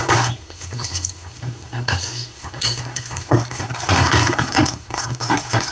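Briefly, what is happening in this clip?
Wire whisk beating rice flour and sugar into coconut milk in a ceramic bowl: a fast run of light metal clinks and scrapes against the bowl, coming in spurts with short pauses.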